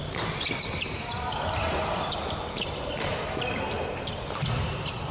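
Badminton rally on a wooden court floor: sneakers squeaking in short high chirps as the players move, and sharp clicks of rackets hitting the shuttlecock. Voices can be heard in the hall.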